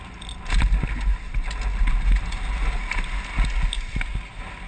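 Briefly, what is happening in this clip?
Ride noise from a helmet-mounted camera on a downhill mountain bike running down a dry dirt trail. Wind buffets the microphone with a steady low rumble, tyre and trail noise hisses underneath, and the bike gives a few sharp knocks over bumps.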